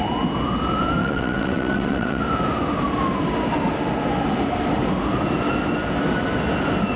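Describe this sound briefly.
R32 subway train running along the line with a steady rumble.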